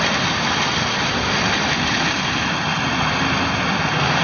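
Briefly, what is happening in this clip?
Street traffic on a slushy road: heavy trucks and cars passing with a steady hiss of tyres on wet snow, cut off abruptly a few times.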